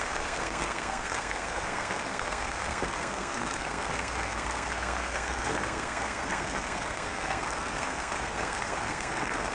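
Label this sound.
rain ambience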